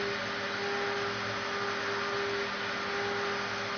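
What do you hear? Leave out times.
CNC engraving and milling machine's high-speed spindle running with a fine engraving bit cutting letters into a wood board: a steady machine whine over a continuous hiss of cutting.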